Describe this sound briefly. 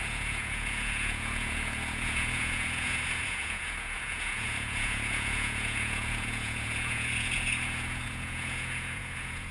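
BMW R1200GS motorcycle's boxer-twin engine running on the move.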